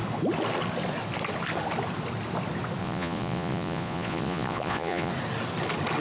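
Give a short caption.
Pool water lapping and splashing softly as a swimmer strokes through it carrying a child on her back, with a few small sharp splashes scattered through.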